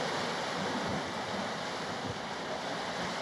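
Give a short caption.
Steady rush of open-sea waves and water around a sailing catamaran under way.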